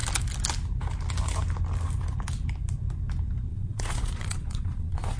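Paper rustling and crinkling in irregular bursts as the pages of a book are handled and turned.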